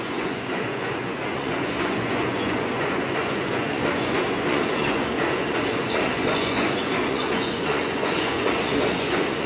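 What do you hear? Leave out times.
New York City subway 4 trains of R142-family cars running through an underground station: continuous rumble and wheel noise.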